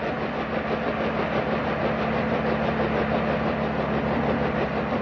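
Bell H-13 helicopter's air-cooled piston engine and rotor running steadily, with a fast, even pulsing.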